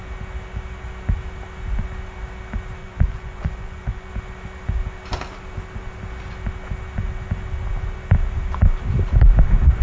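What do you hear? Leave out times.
Scattered low thumps and knocks of handling noise picked up by the microphone, over a steady electrical hum.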